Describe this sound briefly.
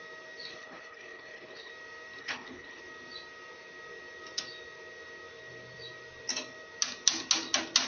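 Sharp metallic clicks and taps from handling a stick-welding electrode holder against steel window-regulator parts on a steel bench.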